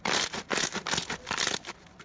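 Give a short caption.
Hands squeezing, pressing and stretching slime, giving quick clusters of sticky crackles and pops from trapped air.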